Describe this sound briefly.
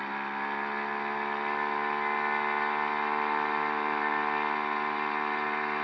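A four-stroke model airplane engine running on the ground.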